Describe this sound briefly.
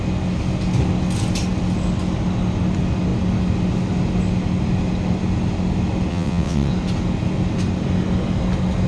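Steady low hum inside a Kawasaki C151 metro car standing at the platform, with a few brief sharp clicks.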